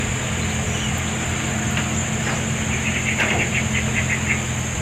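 An animal calls with a quick run of about ten short, high notes about two and a half seconds in, over a steady high hiss.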